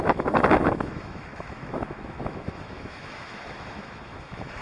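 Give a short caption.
Small sea waves washing over a stony beach.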